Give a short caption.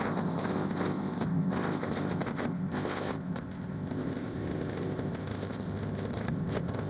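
Vintage rat rod truck engine droning steadily at highway cruising speed, with wind rushing past the open cab.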